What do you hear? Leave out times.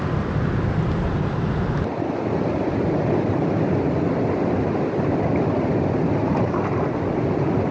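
Wind buffeting an action-camera microphone, a steady rumbling noise.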